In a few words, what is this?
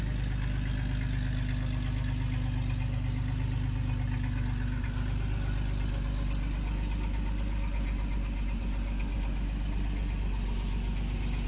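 truck engine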